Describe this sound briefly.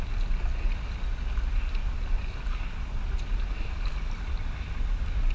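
Kayak paddle dipping into calm lake water, with splashing and dripping from the blades, over a steady low rumble of wind on the microphone.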